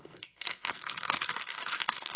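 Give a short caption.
Small blind bag being torn open and crinkled by hand: irregular crackling and rustling.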